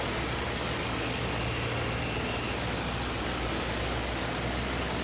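Boat diesel engines running with a steady low drone, over the rush of churned water from many boats crowding through a sluice gate.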